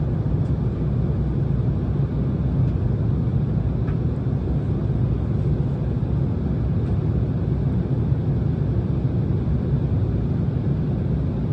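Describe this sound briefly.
Steady cabin noise inside an Embraer E170 airliner in flight: its twin turbofan engines and the airflow around the fuselage, an even low drone that does not change.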